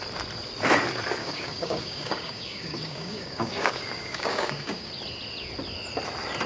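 Several spaced footsteps over a steady high-pitched tone.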